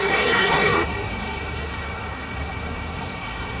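A car horn honks once, a steady pitched tone lasting about a second, followed by a low, steady rumble of car engine and street traffic.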